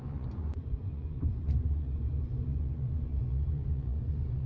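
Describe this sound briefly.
Road noise inside a moving car's cabin on a freeway: a steady low rumble of tyres and engine.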